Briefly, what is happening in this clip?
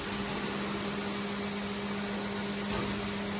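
HJF240t injection molding machine running through its cycle over steady machine-hall noise.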